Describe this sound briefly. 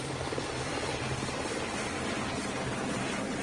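RAF Westland Sea King helicopter running loud and steady, a rotor beat and a low steady hum under a dense rushing hiss.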